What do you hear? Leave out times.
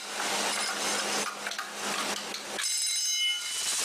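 Wind-up mechanical alarm bell ringing continuously as a rapid clatter while held under water in a sink.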